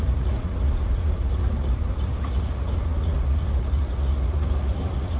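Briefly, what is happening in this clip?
An engine running steadily with a low, even drone.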